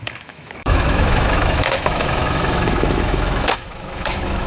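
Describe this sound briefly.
A car tyre slowly rolling over and crushing one object after another.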